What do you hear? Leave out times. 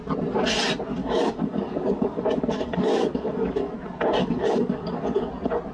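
Close-miked slurping of instant noodles. Several loud slurps come at uneven intervals, with smaller wet chewing clicks between them.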